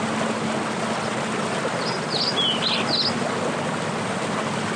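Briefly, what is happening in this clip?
Steady rush of a mountain stream with rain falling on its pool.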